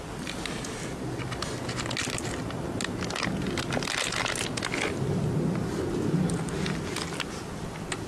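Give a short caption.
Sausages frying in oil in a cast-iron skillet over a small wood fire.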